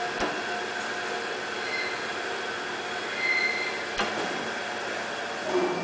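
Imacal strip measuring and rewinding machine running, its motor-driven reel winding a strip through the traversing guide: a steady mechanical whir with thin, high squealing tones that come and go, and two sharp clicks.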